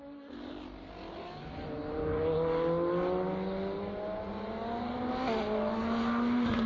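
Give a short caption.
Race-prepared supercars on track, among them a Lamborghini and a McLaren 720S GT3, driving through corners one after another: the engine note climbs and drops as they accelerate, shift and brake.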